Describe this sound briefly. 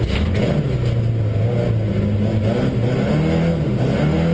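Saab 99 folkrace car's four-cylinder engine heard from inside the cabin, revving up and falling back again and again as it is driven hard in a race, over a steady rush of tyre and road noise.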